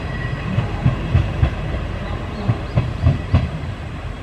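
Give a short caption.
JR Shikoku 1000 series single-car diesel railcar pulling away, its engine running and its wheels clacking over rail joints and points. The whole sound fades steadily as the railcar draws off.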